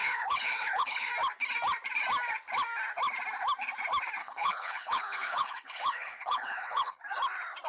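White-breasted waterhen calling: a hooked note repeated about twice a second over a layer of harsher, croaking chatter, with a brief break near the end.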